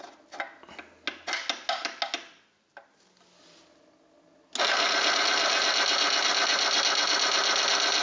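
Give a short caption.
Clicks and knocks of the oil-film strength tester being set up.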